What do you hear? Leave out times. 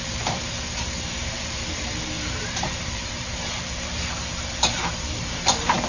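Food sizzling as it fries in a pan on a gas stove.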